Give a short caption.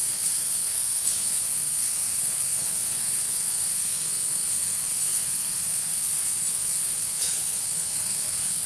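Steady high-pitched drone of forest insects, with faint short ticks now and then.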